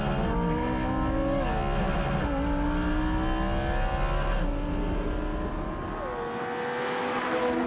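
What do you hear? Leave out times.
Supercar engines accelerating hard in a roll race, the note climbing in pitch and dropping back at each upshift several times over.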